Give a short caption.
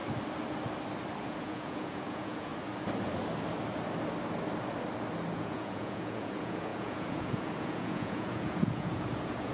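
Electric articulated bus charging from an overhead pantograph charger: a steady rushing noise with a faint steady low hum.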